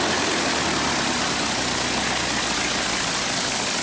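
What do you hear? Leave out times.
1910 Wright Brothers aeroplane engine No. 20, an early four-cylinder inline engine, running loudly and steadily on its test stand.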